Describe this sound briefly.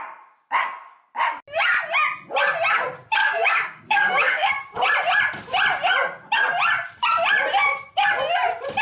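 Small dog, a Yorkshire terrier, barking.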